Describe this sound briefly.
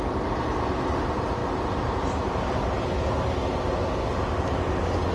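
Steady engine and road noise inside the cab of a truck cruising at highway speed: a constant low rumble with a faint steady hum.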